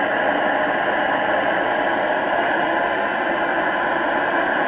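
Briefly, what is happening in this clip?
Chinese diesel air heater running with its burn chamber cut open: a steady running noise of its fan and the burner flame, even throughout.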